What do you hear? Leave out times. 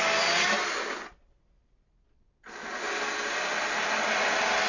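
Chainsaw with a dime-tip carving bar running and cutting thin, shallow cuts into a block of wood, its pitch dipping and rising under load. The sound is broken by a few abrupt gaps.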